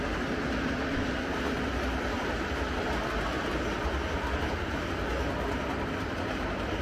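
O gauge model trains running past on the layout's track: a steady rumble of wheels and motors that holds at one level throughout.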